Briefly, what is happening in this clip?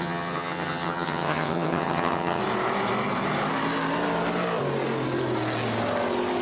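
Several stock car engines running together, each pitch rising and falling as the cars lap the track under racing throttle.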